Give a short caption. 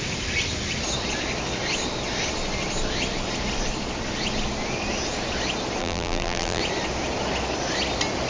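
Outdoor ambience with birds chirping over a steady rushing background noise.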